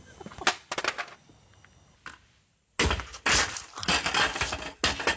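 A few sharp knocks and thumps, then after a brief gap a dense stretch of clattering crashes and knocks.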